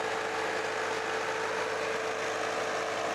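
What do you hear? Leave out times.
Case IH P85 power unit's four-cylinder diesel engine running steadily under load, driving an irrigation well pump through a driveshaft and right-angle gear head. It keeps an even, unchanging hum with a strong steady tone.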